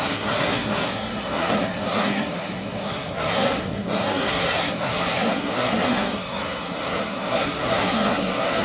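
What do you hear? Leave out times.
V8-engined Ford Granada doing a burnout: the engine is held at high revs while the spinning rear tyres squeal and smoke. The wavering pitch holds steady, loud.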